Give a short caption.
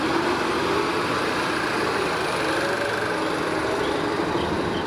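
American LaFrance Condor front-loader garbage truck with a New Way Mammoth body.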